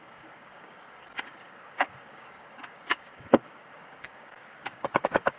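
Light knocks and taps of wood being handled on a wooden table-saw sled: a folding ruler set down and a log section placed against the fence. There are a few separate knocks, the loudest nearly three and a half seconds in, and then a quick run of about seven clicks near the end.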